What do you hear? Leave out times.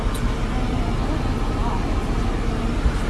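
Steady road and engine noise heard inside a car's cabin, with a few faint clicks.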